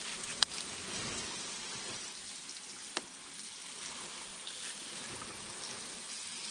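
Floured calamari and octopus frying in hot oil in a pan on a portable gas stove, a steady sizzle. Two sharp clicks cut through it, one about half a second in and another a few seconds later.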